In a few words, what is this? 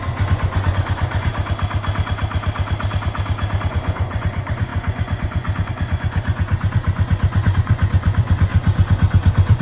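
motorcycle engine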